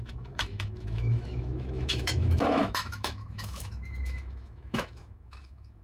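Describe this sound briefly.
Irregular sharp taps and knocks of food preparation at a kitchen counter, about twenty over the stretch.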